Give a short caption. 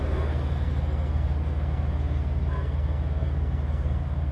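An engine running steadily at idle, a low even hum over a wash of background noise.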